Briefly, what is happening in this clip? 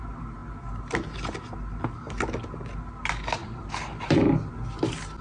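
Hands handling packaging and small accessories: scattered clicks, taps and short rustles.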